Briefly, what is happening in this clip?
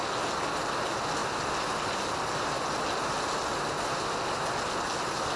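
Heavy rain pouring down: a steady, even rush of downpour noise.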